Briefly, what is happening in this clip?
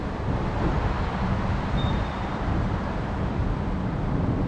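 Road traffic on wet roads in heavy rain, a steady wash of tyre and engine noise.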